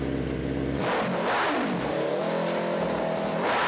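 Garden pulling tractor's engine running through a newly built exhaust made to take the bark out: idling steadily, then revved up sharply about a second in and held high, with a second surge near the end as it starts to drop back.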